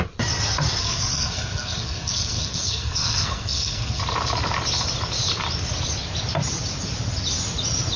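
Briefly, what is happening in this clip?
Cleaver chopping garlic cloves on a wooden cutting board. A few separate knocks come first.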